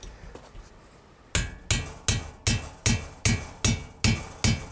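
A Thor hammer taps a steel socket extension, through a copper washer, to drive a valve guide into a heated cast-iron Sunbeam cylinder head. Even strikes start about one and a half seconds in, about two and a half a second, each ringing briefly.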